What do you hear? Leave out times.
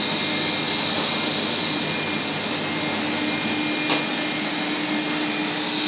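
Three robot vacuum cleaners (Xiaomi Mijia 1C, Lefant M201 and Ecovacs) running at once on a tiled floor.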